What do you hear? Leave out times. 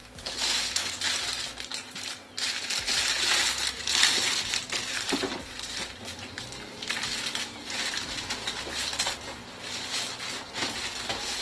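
Clear plastic wrapping crinkling and rustling, and packing tape being torn, as a parcel is unwrapped by hand: a dense run of crackles and small snaps.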